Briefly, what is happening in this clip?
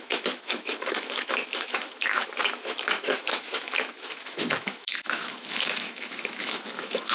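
Close-miked eating sounds from biting and chewing cream-filled waffles: dense crunching and crackling, with two short pauses.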